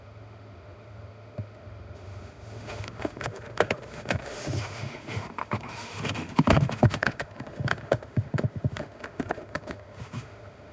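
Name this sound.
cardboard box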